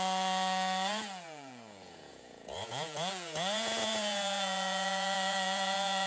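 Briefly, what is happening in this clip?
Neotec Husqvarna 372-clone two-stroke chainsaw making three cuts through a log.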